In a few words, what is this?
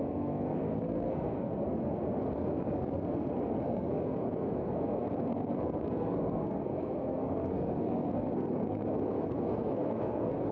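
motorcycle engine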